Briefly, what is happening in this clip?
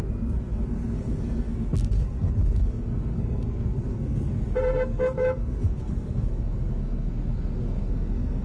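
Steady engine and road rumble heard from inside a moving car, with several sharp clicks and knocks.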